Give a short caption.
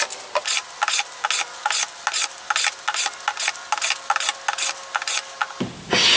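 Homemade Japanese plane (kanna) taking shavings off wooden boards, among them white oak.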